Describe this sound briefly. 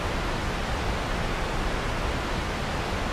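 Steady, unchanging white noise: a constant even hiss, fuller in the low and middle range than in the treble, with no breaks or events.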